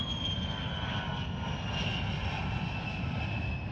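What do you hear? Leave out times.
Jet aircraft engine noise.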